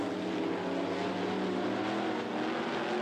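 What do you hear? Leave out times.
Street stock race cars' engines running on a dirt oval.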